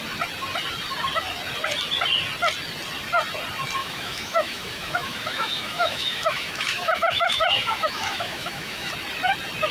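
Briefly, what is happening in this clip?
Quail calling faintly.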